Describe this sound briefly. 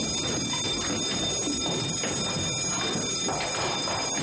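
Fire alarm bell, set off at a wall call point, starts suddenly and keeps ringing loudly and steadily.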